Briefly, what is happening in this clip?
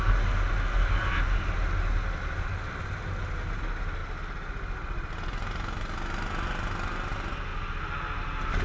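Go-kart engine running under an onboard camera as the kart laps the track, the sound swelling and dipping with throttle through the corners, with wind noise on the microphone.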